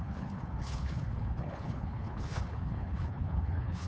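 Footsteps on a path covered with dry fallen leaves, with a few sharp crackles of leaves underfoot over a steady low rumble.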